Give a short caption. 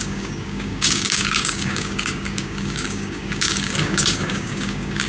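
Kitten scuffling on a hard floor as it bats and wrestles a wand toy.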